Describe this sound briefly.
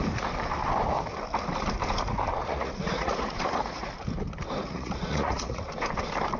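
Mountain bike descending a dry dirt forest trail at speed: knobby tyres rolling and skidding over dirt, roots and leaves, with the bike rattling and knocking irregularly over the bumps.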